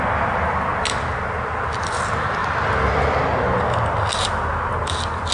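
A thin fillet knife slicing along the rib bones of a rainbow trout fillet, giving scattered faint clicks and ticks as the blade meets bone, over steady low background noise.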